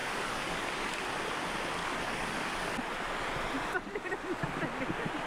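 River water rushing steadily over rocks, loud and close; the rush turns duller about three and a half seconds in. Faint voices of people in the water come through in the second half.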